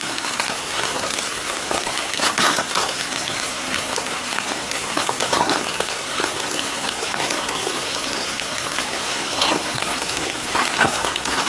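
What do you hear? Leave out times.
Steady rain falling on wet pavement, an even hiss sprinkled with many small drop ticks and a few louder ones.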